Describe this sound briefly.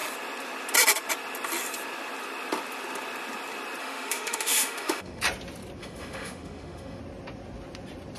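Scattered sharp metallic clicks and knocks of hand tools and the steel enclosure as a fused electrical disconnect is unwired and taken off a rooftop HVAC unit, over a steady background rumble.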